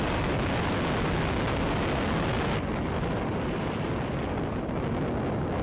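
Wind buffeting a small camera's microphone during a paragliding flight: a loud, steady rumble and rush with no clear pitch. It eases a little about halfway through.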